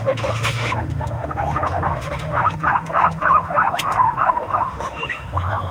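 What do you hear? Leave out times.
Peru-breed guinea pigs eating dry corn husks: a dense, rapid crackle of chewing and husk rustling.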